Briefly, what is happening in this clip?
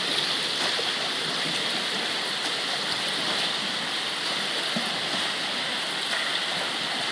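Steady rushing of water in an indoor swimming pool, with the splashing of a swimmer's freestyle arm strokes and kicks.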